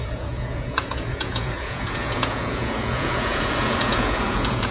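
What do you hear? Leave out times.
About a dozen light, irregular clicks over a steady low hum.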